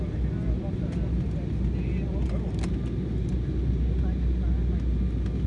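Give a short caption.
Steady low rumble of an airliner cabin in flight, the jet engines and airflow heard from a window seat.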